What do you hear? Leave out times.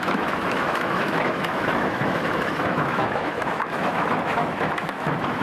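Large hail and a heavy downpour falling outside: a dense, steady rushing noise of rain with many sharp hailstone impacts scattered through it.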